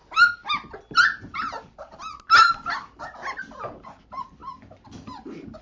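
A litter of young puppies whining and yelping in a rapid run of short, high, overlapping cries, loudest about halfway through and tailing off near the end. The cries come as the hungry puppies try to reach their mother to nurse.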